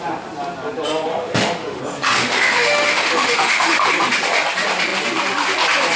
Kärntner Str., Wien, Österreich - american bar
barmixer preparing cocktails